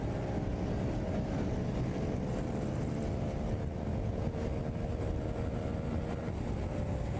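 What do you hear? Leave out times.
Yamaha MT-07's parallel-twin engine pulling steadily at highway speed, around 145 km/h, under heavy wind rush on the microphone.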